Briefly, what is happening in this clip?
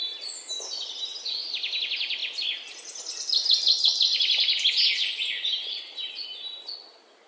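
Hot oil sizzling and crackling around chicken pakoras deep-frying in a kadai.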